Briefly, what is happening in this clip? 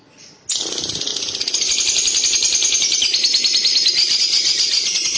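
Fischer's lovebird calling with sharp, high chirps in quick runs.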